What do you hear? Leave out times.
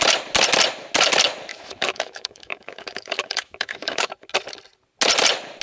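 AR-15 rifle firing two quick strings of shots, heard very loud from a camera mounted on the rifle itself.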